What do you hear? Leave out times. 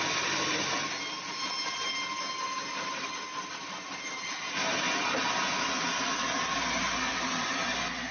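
A horizontal band sawmill running and sawing through a black acacia log: the steady, dense noise of the band blade and the mill's motor.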